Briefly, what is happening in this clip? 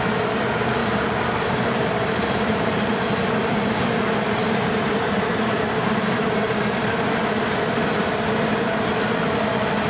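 CSX freight locomotive's air horn blowing as it passes.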